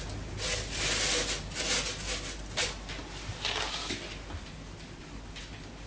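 Thin plastic cover over a glass mixing bowl crinkling and rustling under a hand in a string of short bursts, stopping about three and a half seconds in.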